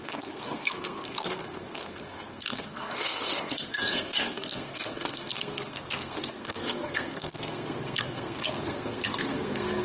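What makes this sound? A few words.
cutlery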